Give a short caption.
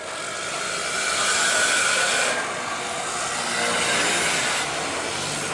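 Twin jet engines of an Airbus A330 airliner at take-off thrust as it climbs away.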